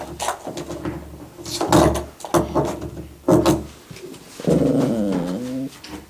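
Toy poodle grumbling and growling in several short, unthreatening sounds; the longest, about four and a half seconds in, slides down in pitch. A couple of sharp clicks come between them.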